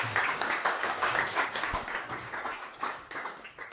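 Audience applauding, the clapping gradually thinning out and dying away toward the end.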